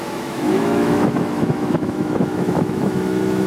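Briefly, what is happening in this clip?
Johnson 150 outboard motor running at planing speed.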